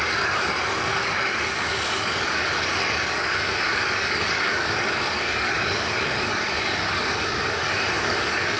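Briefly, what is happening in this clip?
Boeing 747 freighter's jet engines at takeoff power: a loud, steady rushing roar that holds level without a break.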